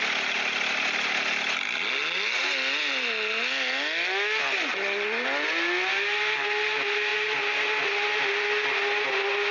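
An engine revving. Its pitch climbs and dips in a few quick swells, drops sharply about four and a half seconds in, then rises again and holds a steady high rev.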